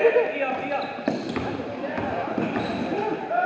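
Basketball game sound in a gymnasium: voices of players and spectators calling out, with a basketball bouncing on the court about a second in.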